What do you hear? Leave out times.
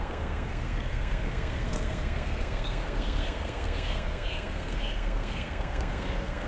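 Steady road traffic noise with a continuous low rumble, heard from a moving bicycle.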